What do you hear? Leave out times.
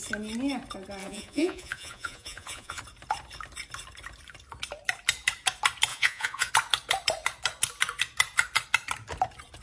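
Metal spoon beating liquid against the sides of a glass bowl. First come irregular clinks.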